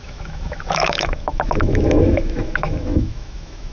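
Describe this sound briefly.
Muffled underwater sound of a camera just below a small paddled boat's hull.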